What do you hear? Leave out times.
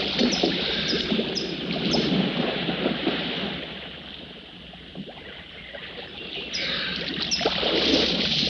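A swimmer doing front crawl in a pool.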